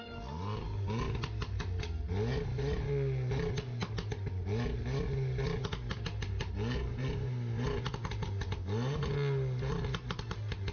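Volkswagen Golf R's turbocharged four-cylinder engine being revved hard, blipped over and over so the revs rise and fall in quick succession, with sharp exhaust crackles and pops between blips.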